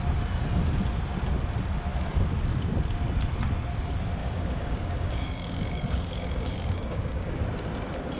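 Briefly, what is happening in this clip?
Wind rushing over a bike-mounted camera's microphone while cycling, with city road traffic running alongside.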